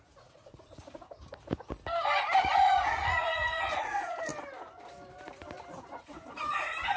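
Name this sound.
rooster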